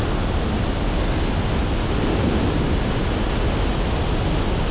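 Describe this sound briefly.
Steady rumble of road and tyre noise from a car driving through town, with wind buffeting the microphone.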